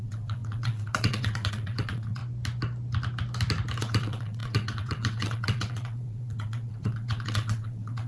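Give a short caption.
Fast, continuous typing on a Keychron V1 mechanical keyboard with Akko CS Rose Red linear switches and Olivia-style keycaps: a dense run of key clacks with a few brief lulls. A steady low hum sits underneath.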